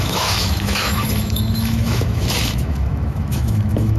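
Hook-and-loop strap being pulled and pressed around a rolled fire hose bundle at its coupling: about three short rasps of the strap material.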